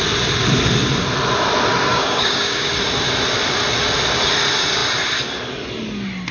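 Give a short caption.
Numatic Henry Wet & Dry (HWD370) vacuum cleaner's 1060 W motor switched on, running steadily while its nozzle sucks up water draining from a washing machine's pump-filter spout.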